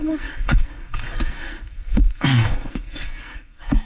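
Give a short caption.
Hand tool striking rock.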